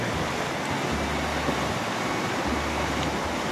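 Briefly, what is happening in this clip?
Panther Creek rushing over rocks: a loud, steady rush of moving water. Low rumbles on the phone's microphone come and go.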